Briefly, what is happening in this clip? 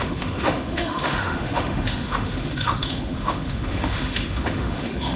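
Baby monkey chewing and biting food.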